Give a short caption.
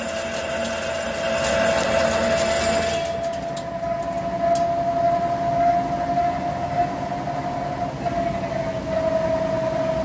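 Hankook Protec 9-NC CNC lathe turning a large forged workpiece, the cutting insert taking a heavy cut with a steady whine.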